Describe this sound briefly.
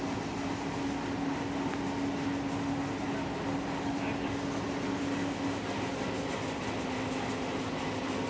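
Railway station platform noise: a standing train's steady low hum over the general din of the station, with voices in the background.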